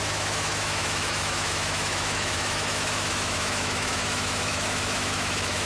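Leyland 245 tractor's three-cylinder diesel engine running steadily under way, heard loud from inside the cab.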